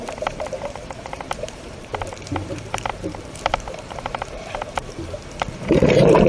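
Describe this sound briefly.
A scuba diver breathing through a regulator underwater.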